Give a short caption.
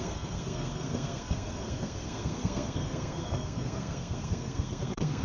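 A faint hiss that slowly grows.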